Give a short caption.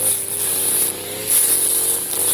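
Backpack brush cutter running with a metal blade, its engine pitch wavering up and down as it cuts through thick grass.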